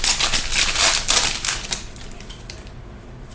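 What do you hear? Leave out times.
Trading cards and foil pack wrappers being handled.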